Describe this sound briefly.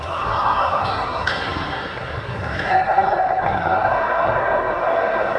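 Indoor five-a-side football game in a large sports hall: players shouting to each other, with echo, and the ball thudding and bouncing on the wooden court again and again.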